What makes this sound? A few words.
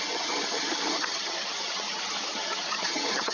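clicks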